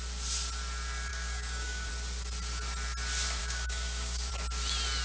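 Steady electrical mains hum from the sound system, with faint rustles and a few small clicks.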